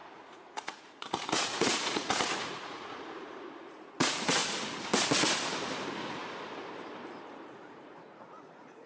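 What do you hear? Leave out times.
Aerial firework shells bursting.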